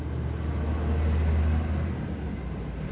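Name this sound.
rumble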